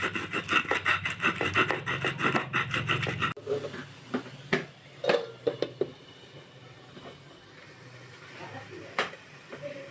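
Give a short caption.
Stone pestle grinding garlic, shallots and chilies in a shallow cobek mortar.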